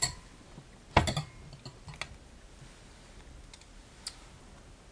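Tableware being handled: a few light, sharp clicks and one louder knock about half a second in, as a metal fork is set down in a bowl on the plate.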